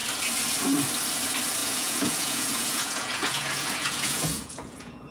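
Kitchen sink faucet running while hands are washed under it, with a few light knocks. The water shuts off about four seconds in.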